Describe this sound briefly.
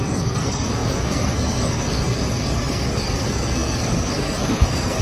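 Night insects chirping in a steady high chorus, over an even low background noise.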